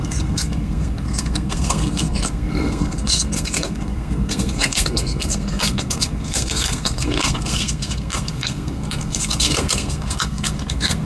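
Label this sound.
paper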